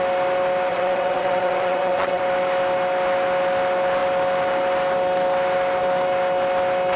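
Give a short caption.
The Multiplex Shark RC airplane's motor and propeller running in flight, heard from a camera on board.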